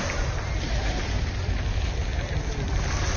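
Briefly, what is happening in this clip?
Wind rumbling steadily on the microphone over outdoor hubbub, with faint distant voices.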